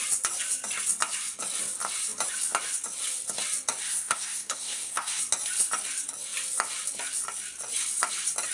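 Urad dal grains being roasted in a stainless steel kadai and stirred briskly with a spatula: a continuous scraping, rattling rush of the grains sliding over the steel, dotted with many small clicks, as the dal is turned until golden.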